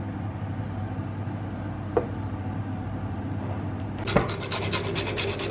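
A short click about two seconds in, then from about four seconds a run of quick, even scraping strokes, about five a second, with one sharper knock near the end: a kitchen utensil working on food or a board during cooking preparation.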